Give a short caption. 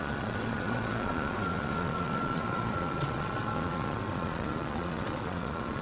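Steady mechanical hum over a hiss, with a constant high whine; no sudden sounds.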